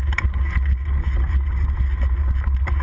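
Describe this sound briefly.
Mountain bike descending a loose dirt trail, heard from a handlebar-mounted camera: a steady low rumble of tyre and frame vibration and wind on the microphone, with continuous rattle from the rough ground.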